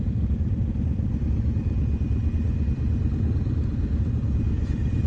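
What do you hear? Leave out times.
Quad engine idling steadily, close to the microphone, most likely the camera-carrying Kawasaki KFX 700 V-twin.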